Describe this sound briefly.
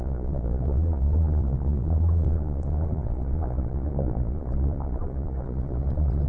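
Underwater ambience.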